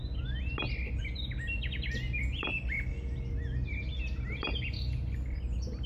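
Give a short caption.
A small hand trowel scrapes through damp sand in several strokes.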